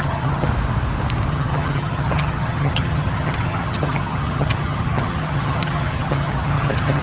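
Insects chirping in high-pitched repeated pulses, one at a fast steady rate and a second, slightly lower one about every second and a half. Faint footsteps on pavement tick along about twice a second under a low rumble of wind and handling noise.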